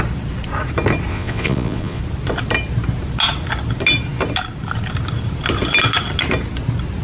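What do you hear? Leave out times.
A spoon clinking and scraping against a ceramic bowl, in separate sharp ringing taps.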